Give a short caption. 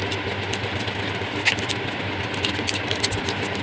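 Scattered clicks and rustles of craft materials being handled: a jute-rope-wrapped bamboo tube, scissors and tape.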